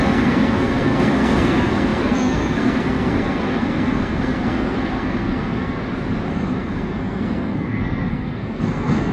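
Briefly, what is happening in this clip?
Numbered-series (81-717/714) metro train pulling out of the station.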